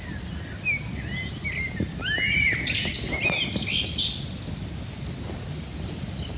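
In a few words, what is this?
bird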